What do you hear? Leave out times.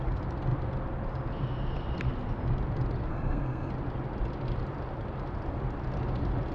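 Steady city street traffic noise recorded from a bicycle.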